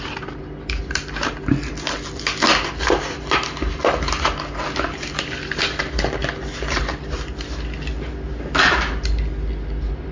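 A Hot Wheels blister pack being opened by hand: the cardboard backing tearing and the clear plastic blister crinkling and crackling in irregular snaps.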